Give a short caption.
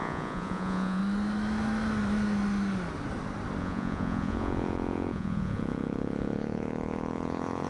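Sport bike engine under way, heard from the rider's seat: its pitch rises and falls with the throttle and drops sharply at gear changes several times, over a steady rush of wind and road noise.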